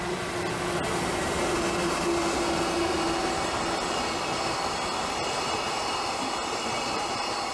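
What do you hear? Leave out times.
Electric freight locomotive passing close by.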